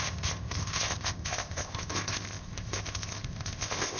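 Packaging around a 6x6 scrapbook paper pad crinkling and rustling as it is handled, in quick, uneven crackles.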